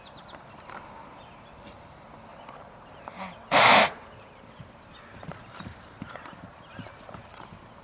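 A young horse close by gives one loud, short snort about three and a half seconds in, over faint scattered hoof sounds on turf.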